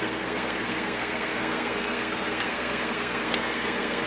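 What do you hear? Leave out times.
Electric motor of a 6-inch bench grinder running with a steady hum, spinning a polishing-wheel adapter on its shaft that runs a little wobbly.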